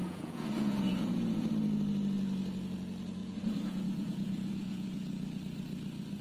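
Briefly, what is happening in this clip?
Suzuki Carry Futura van's four-cylinder engine idling through a newly fitted plain-type Savinta exhaust resonator.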